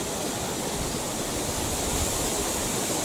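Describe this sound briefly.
Steady rushing noise of wind in the forest canopy.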